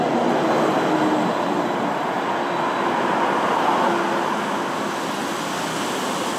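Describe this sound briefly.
City traffic noise.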